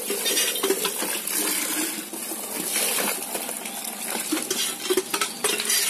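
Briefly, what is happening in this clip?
Live fish, climbing perch and stinging catfish, tipped from a plastic can into a plastic crate: a continuous wet slapping, flopping and clattering against the plastic, with water splashing.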